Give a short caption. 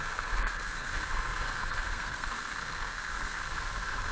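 Car driving slowly on a rough gravel and dirt road, heard from inside the cabin: a steady low rumble of tyres and engine with a constant hiss over it.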